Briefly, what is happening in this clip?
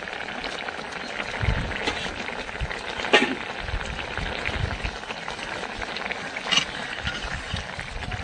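Fish curry bubbling and sizzling in a metal wok, with a metal slotted spatula clinking and scraping against the pan several times as it is stirred.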